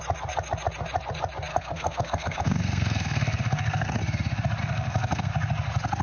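500 cc Sanglas single-cylinder motorcycle engine idling with an even, slow beat from its rocket-style exhaust, then running faster and a little louder from a little under two and a half seconds in.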